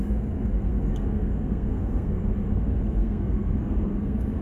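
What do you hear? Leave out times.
Steady road noise heard inside a moving car's cabin: engine and tyres on asphalt at cruising speed, a low even rumble.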